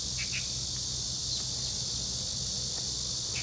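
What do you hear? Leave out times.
Birds chirping in short scattered calls.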